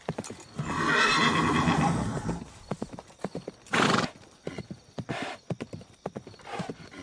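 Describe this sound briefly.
Horse hooves clip-clopping in a long run of quick, sharp knocks, with horses neighing over them.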